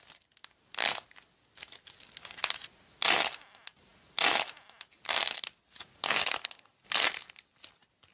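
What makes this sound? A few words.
doughnut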